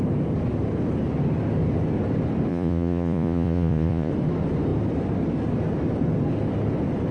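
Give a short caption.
U.S. Coast Guard rescue helicopter hovering overhead: a loud, steady rotor and engine noise that barely changes.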